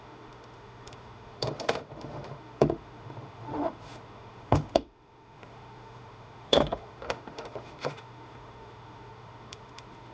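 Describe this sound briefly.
Sharp metallic clinks and knocks of an aluminum soft-plastic bait mold and its bar clamps being handled: the clamps are taken off and the mold halves opened to get at freshly poured baits.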